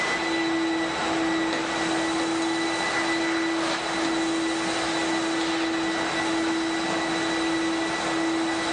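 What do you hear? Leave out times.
Big Brute Popular industrial vacuum cleaner running steadily, sucking up sawdust and wood shavings through its hose, with a constant motor hum and high whine and a few faint clicks.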